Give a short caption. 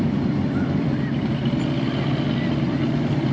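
Engines of classic cars and a vintage pickup rolling slowly past in a line, a steady low engine rumble throughout.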